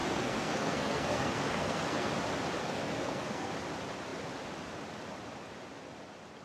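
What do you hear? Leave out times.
Mountain stream rushing over a rocky bed.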